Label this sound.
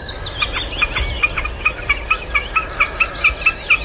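snipe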